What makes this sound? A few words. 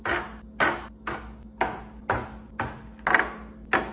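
plastic container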